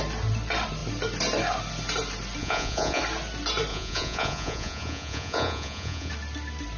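A metal utensil stirring and scraping chopped onions, celery and carrots in a stainless steel pot on a gas burner, with a light sizzle as the vegetables soften. The scrapes and clinks against the pot come irregularly, the sharpest about five and a half seconds in.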